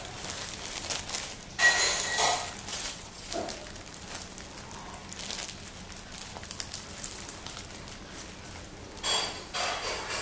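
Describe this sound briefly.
Thin plastic bag crinkling and rustling as two parakeets pick snack out of it with their beaks.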